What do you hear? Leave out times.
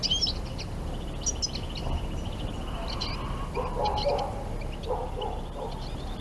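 Small finches chirping: short, high calls scattered irregularly.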